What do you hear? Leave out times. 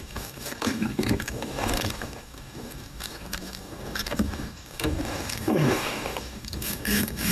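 Water splashing and handling sounds around a fishing kayak as a spinning rod is cast and reeled. A small smallmouth bass splashes as it is brought to the boat and lifted from the water.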